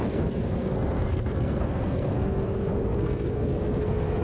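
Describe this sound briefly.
Motorcycle engine running at a steady cruise, its note drifting slightly up and down, under heavy wind noise on the microphone.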